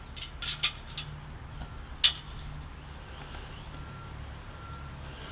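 Sharp metallic clicks as a green nozzle tip is handled and snapped into the brass quick-connect coupler of a pressure washer spray wand: a cluster of clicks early on, then one loud click a little after two seconds in. Under it runs a steady low rumble, and faint short beeps repeat near the end.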